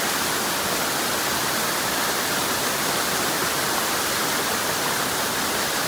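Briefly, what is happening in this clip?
A river in flood after heavy rain, its muddy water rushing over rapids in a loud, steady, unbroken rush.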